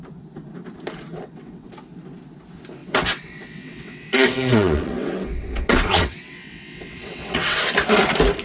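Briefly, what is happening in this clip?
Mini handheld electric drill buzzing as its tiny twist bit drills a clear plastic RC car body shell.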